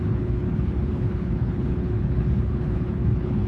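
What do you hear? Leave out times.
Steady low room hum with one faint constant tone running underneath; no distinct sounds stand out.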